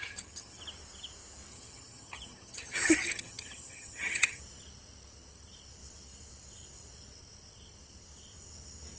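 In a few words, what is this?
insect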